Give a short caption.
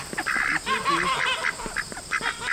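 A flock of domestic ducks and geese calling.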